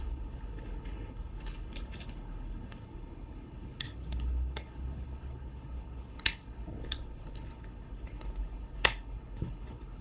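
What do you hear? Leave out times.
Scattered metallic clinks and light taps of a screwdriver and small metal parts as an antique electric iron's terminal screws are worked loose, with a few sharper knocks.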